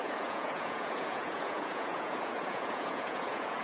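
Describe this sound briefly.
Mountain stream rushing over boulders: a steady, even rush of fast water with no other sound.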